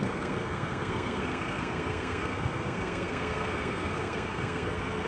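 Steady road traffic noise, a continuous low rumble without distinct events.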